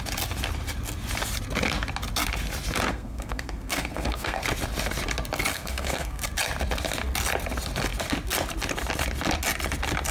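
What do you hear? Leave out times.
A thin paper KFC french-fries bag crinkling and crackling as hands fold and crease it, in irregular sharp crackles.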